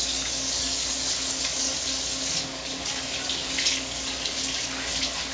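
Kitchen sink tap running while hands are washed under the stream; from about halfway through the water splashes irregularly as the hands rub and move in it.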